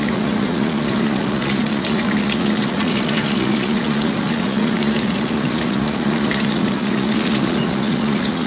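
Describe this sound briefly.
A motor hums steadily at one unchanging pitch while water sprays and splashes into a concrete gutter.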